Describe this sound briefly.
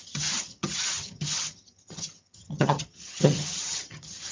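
A bicycle saddle's old cover being opened at its seam and pulled off the foam: irregular rustling, rubbing and tearing, with handling knocks.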